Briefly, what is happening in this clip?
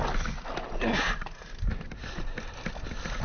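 YT Capra 29 enduro mountain bike descending a dirt forest trail at speed: wind buffeting the action-camera microphone over the rumble of tyres on dirt and the rattle of the bike over bumps.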